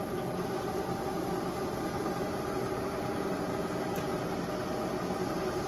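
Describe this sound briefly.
1941 Monarch 12CK engine lathe running under power, a steady machine hum carrying several steady tones from its headstock gearing and drive.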